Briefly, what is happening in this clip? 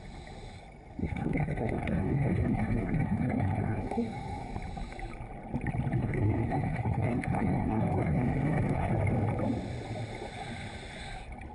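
Scuba regulator exhaust.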